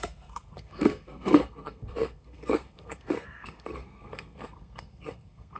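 A person biting into a chocolate-coated Fox's Party Ring biscuit with a sharp snap, then crunching and chewing it, about two crunches a second, growing softer toward the end.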